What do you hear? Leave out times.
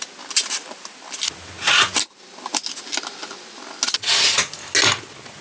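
Woodworking bandsaw running and cutting through a stack of plywood squares.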